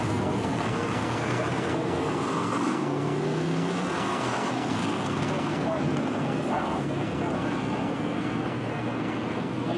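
Several hobby stock dirt-track race cars' engines running together at low speed, a steady loud drone whose pitch slowly rises and falls as the cars circle the track at a slow caution pace.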